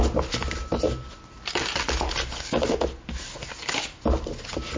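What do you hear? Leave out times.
A tarot deck being shuffled by hand: repeated bursts of cards rustling and sliding against each other, broken by sharp taps.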